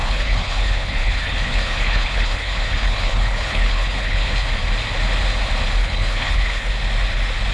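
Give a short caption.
Steady road and wind noise from a car driving at speed, with a deep low rumble underneath and no distinct events.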